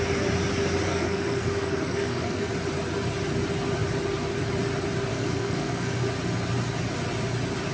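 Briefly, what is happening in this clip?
Clarke diesel fire-pump engine running steadily.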